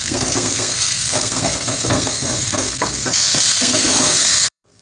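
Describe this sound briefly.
Semolina and seeds sizzling as they fry in hot oil in a pan while being stirred.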